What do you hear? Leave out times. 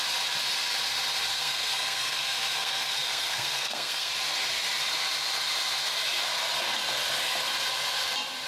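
Seasoned chicken breasts sizzling in hot olive oil in a stainless steel pan: a loud, steady hiss, with a couple of faint knocks of metal tongs as another piece is laid in.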